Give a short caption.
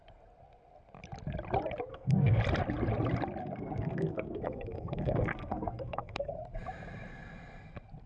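Scuba diver breathing slowly through an open-circuit regulator underwater. Each breath is a short hissing inhale.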